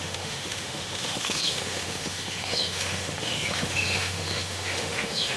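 Stuffed portobello mushroom caps sizzling steadily on a hot gas grill.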